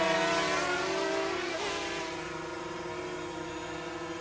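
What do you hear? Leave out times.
DJI Mavic Mini drone's propellers humming in flight.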